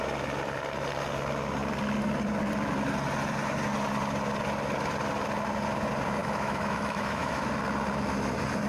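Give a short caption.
Police helicopter hovering low: a steady rotor and engine drone with a constant low hum.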